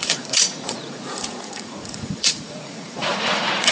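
Two sharp clicks against a low background: the louder one about three-quarters of half a second in, the second a little before the end, with a few fainter ticks between.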